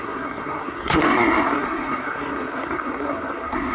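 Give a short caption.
AKT TT 250 Adventour motorcycle engine running steadily while riding.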